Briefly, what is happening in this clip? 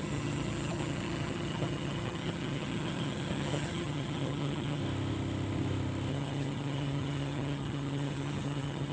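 Motorcycle engine running steadily while riding at an even pace, a continuous drone mixed with the rush of air and road noise.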